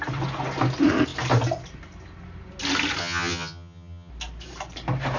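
Wet fermented rice mash (jaand) being scooped by hand with a metal pot from a plastic drum and tipped into a plastic bucket: irregular sloshing and slopping, with a louder splash a little past halfway.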